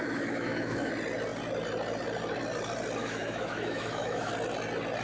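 Farmtrac 6055 four-cylinder tractor engine running steadily while it pulls a super seeder through straw stubble. The engine drone sits under a dense mechanical clatter, and the level drops slightly about a second in. The tractor is carrying the seeder without strain.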